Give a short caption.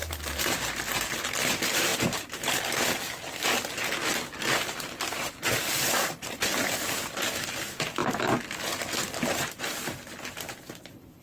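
Plastic poly mailer bag being torn open and crumpled by hand, with dense crinkling and tearing.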